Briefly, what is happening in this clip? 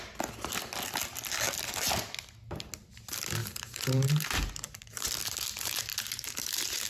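Foil trading-card packs and box wrapping being torn open and crinkled by hand.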